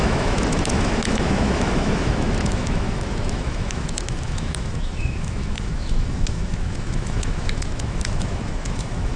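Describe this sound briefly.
Log campfire burning, with sharp crackles and pops scattered irregularly through it over a low, continuous rumble.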